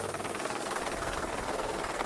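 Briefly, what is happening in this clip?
Helicopter in flight.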